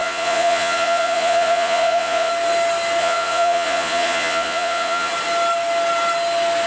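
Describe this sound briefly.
Alfawise SV-829 700 W corded handheld vacuum cleaner, fitted as a stick with its floor head, running steadily while vacuuming a carpet: a steady motor whine over the rush of air.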